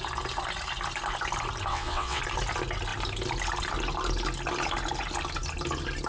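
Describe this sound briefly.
Dirty water being poured by hand from a carpet washer's dirty water tank into its clean water tank, a steady stream of liquid pouring and trickling in.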